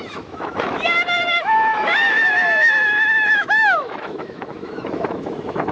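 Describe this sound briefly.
Riders on a mine-train roller coaster screaming: long, high held screams.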